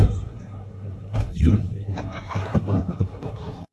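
Several dull thumps with rustling of bedding as a cat moves and jumps about on a duvet. The loudest thump comes just after the start, and lighter ones follow through the next few seconds before the sound cuts off.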